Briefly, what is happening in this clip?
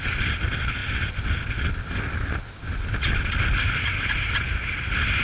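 Gale-force wind buffeting the microphone.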